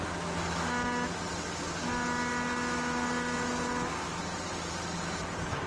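Cargo ship's horn sounding as the ship leaves its berth: the tail of one blast, a short blast about a second in, then a long blast of about two seconds. A steady low hum runs underneath.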